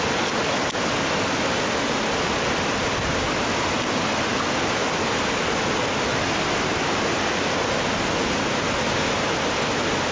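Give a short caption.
Steady rush of a rain-swollen creek, its fast, turbulent current churning through shallow rapids.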